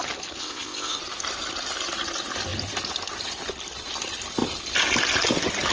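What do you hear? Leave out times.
Water running from a clay spout into a clay basin full of bell peppers as they are rinsed and rubbed by hand, with many quick splashes and taps.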